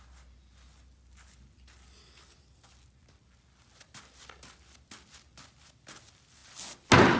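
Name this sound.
thrown ball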